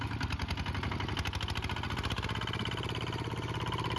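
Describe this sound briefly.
Two-wheel walking tractor's single-cylinder diesel engine running steadily under load while it pulls a disc plough through dry soil.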